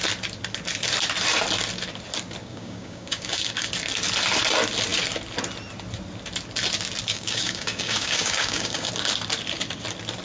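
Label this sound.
foil wrapper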